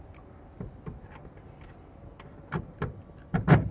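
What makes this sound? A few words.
drill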